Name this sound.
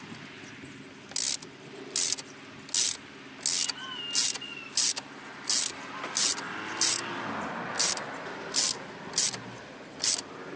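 ratchet wrench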